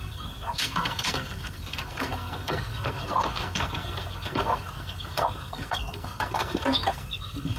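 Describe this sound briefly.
Farmyard ambience: chickens clucking and small birds calling on and off, with several sharp knocks or clatters and a low steady rumble underneath.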